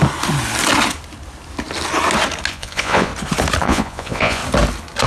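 Cardboard boxes and toy packaging being handled and shifted: irregular rustling, scraping and light knocks.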